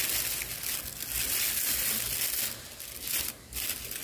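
Crisp, crunchy chewing of fresh raw greens, in irregular bursts.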